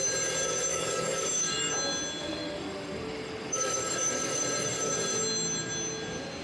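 A telephone ringing twice, each ring a steady high-pitched trill lasting about three seconds, with a short gap between them.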